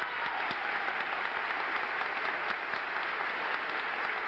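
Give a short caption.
Audience applauding.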